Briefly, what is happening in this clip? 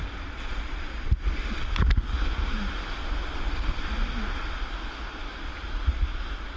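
Whitewater rapid rushing and churning right around a kayak, with low buffeting thumps.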